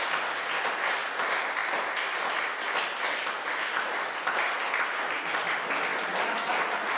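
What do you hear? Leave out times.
Audience applauding steadily: dense, even clapping that closes an opera performance.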